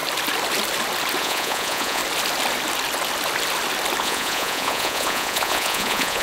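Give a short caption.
Water of a shallow stream running in a steady rush, with small trickling splashes.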